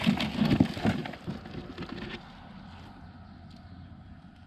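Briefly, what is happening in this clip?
Dry leaf litter crackling and rustling as it is raked back by hand to uncover worms.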